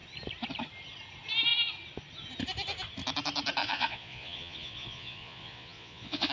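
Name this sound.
goat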